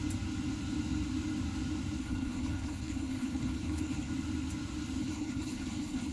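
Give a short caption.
Wooden chopsticks and a wooden spatula clicking and knocking against a stainless steel wok as noodles are tossed, a scattered handful of sharp taps. Under them runs a steady low rumble.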